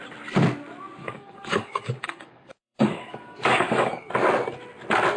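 Hands unwrapping a sealed 2011 Upper Deck Exquisite football card box: clear plastic wrap crackling and tearing, with several sharp knocks of the box as it is handled.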